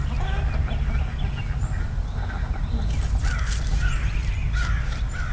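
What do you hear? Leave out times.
Backyard poultry calling.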